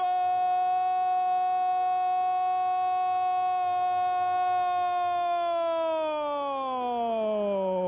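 A male football commentator's long, drawn-out goal shout on one sustained pitch. It holds steady for about five seconds, then slowly falls in pitch as it trails off.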